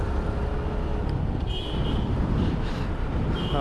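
Wind rushing over the microphone of a moving TVS Stryker 125cc motorcycle, with its single-cylinder engine running steadily at cruising speed and tyre and road noise underneath.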